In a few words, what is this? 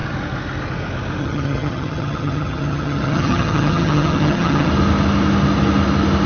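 excavator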